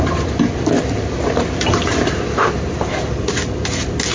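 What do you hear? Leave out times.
Hammer blows on a leather heel stack with the boot on an iron shoe last.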